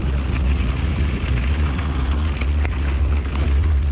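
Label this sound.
wind noise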